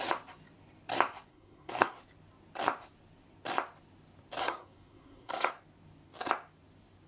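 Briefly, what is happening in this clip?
Kitchen knife slicing a halved onion on a wooden cutting board.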